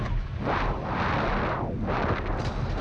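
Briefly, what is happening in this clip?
Hockey skate blades scraping the ice as the skater strides.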